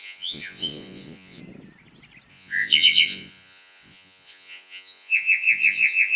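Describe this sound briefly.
Common nightingale singing.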